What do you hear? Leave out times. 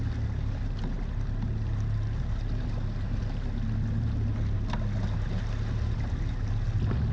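Boat engine running steadily at trolling speed, a constant low hum with wind and water noise, broken only by a few faint clicks.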